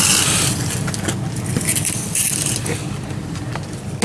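A Champion 3500-watt dual fuel inverter generator being wheeled across concrete, its wheels rolling and scraping in bursts, with one sharp knock about four seconds in.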